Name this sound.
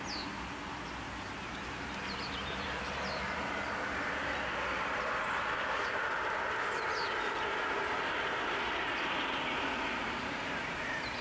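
road traffic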